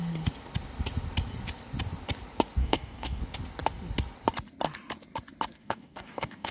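Wooden pestle pounding ingredients in a mortar, a run of irregular knocks.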